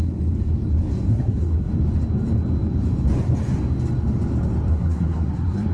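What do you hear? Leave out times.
A city tram running along the track, heard from on board: a steady, loud low rumble of wheels and running gear.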